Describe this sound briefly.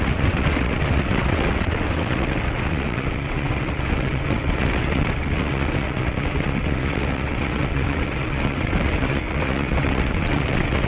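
Yamaha TDM850's parallel-twin engine running at a steady cruise, mixed with heavy wind rush on the camera's microphone.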